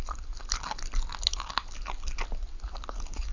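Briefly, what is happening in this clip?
A small dog chewing and crunching on a hard dried chew treat held by hand close to the microphone: irregular crisp crunches and gnawing.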